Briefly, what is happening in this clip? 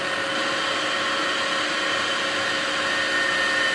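Electric meat grinder running steadily as it grinds minced meat into a finer mince, its motor holding an even, humming pitch.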